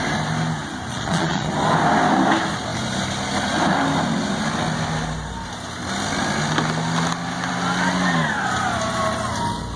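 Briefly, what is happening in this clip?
Pickup truck and backhoe engines revving under load, their pitch rising and falling several times, as the backhoe stuck in mud is pulled free on a tow strap.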